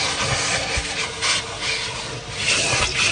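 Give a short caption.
Vacuum cleaner running with its nozzle rubbing and scraping over a car's interior, a steady suction hiss that dips and returns unevenly as the nozzle moves.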